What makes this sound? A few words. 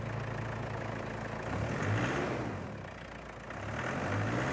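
diesel engine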